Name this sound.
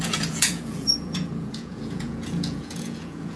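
plastic toys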